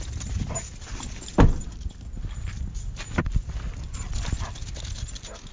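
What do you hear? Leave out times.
Dogs jumping down from a pickup's back seat and running on a dirt road, with footsteps and paw steps crunching on dirt and gravel as a run of quick clicks and scuffs.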